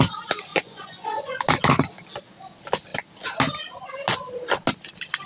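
Small plastic parts boxes and clear plastic bags being handled and shuffled on a shelf: irregular sharp clicks and knocks of hard plastic cases against each other, with some crinkling of plastic.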